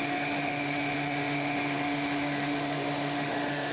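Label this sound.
keyboard switch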